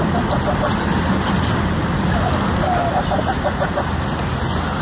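Chickens clucking in short runs of quick, low clucks while they feed, a few near the start and a longer run about three seconds in.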